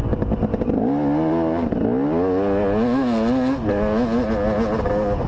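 Motocross bike engine revving hard under acceleration, its pitch climbing in surges with short drops between, holding fairly steady later on and dropping again near the end.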